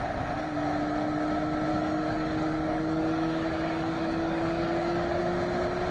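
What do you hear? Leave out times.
Motorcycle engine under way, its pitch rising slowly as it pulls.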